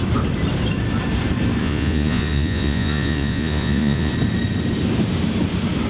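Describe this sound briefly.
Freight cars of a Norfolk Southern mixed freight train rolling past close by: a steady rumble of steel wheels on the rail. Faint high-pitched wheel squeal comes and goes.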